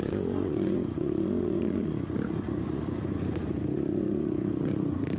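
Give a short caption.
Honda TRX450R quad's single-cylinder four-stroke engine running hard under racing throttle, its pitch rising and falling as the rider works the throttle, with clatter and rattles from the chassis over the rough trail.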